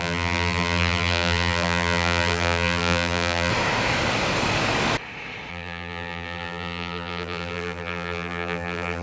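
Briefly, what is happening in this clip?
Bombardier Dash 8-Q200 twin-turboprop airliner with both engines and propellers running as it taxis.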